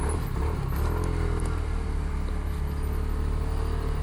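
A vehicle engine running steadily at low revs, with a steady higher hum that joins about a second in and cuts off near the end.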